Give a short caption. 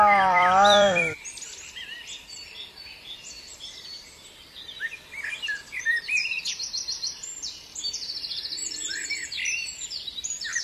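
Small birds chirping and trilling in many short calls.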